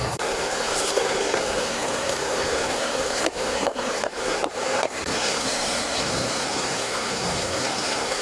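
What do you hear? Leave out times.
Steady rush of a nearby stream, with sharp knocks scattered through: a knife chopping meat on a wooden board.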